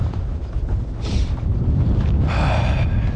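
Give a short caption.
Strong wind buffeting the microphone, a steady low rumble.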